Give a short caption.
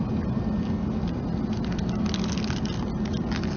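Steady drone of an Airbus A380 cabin in flight.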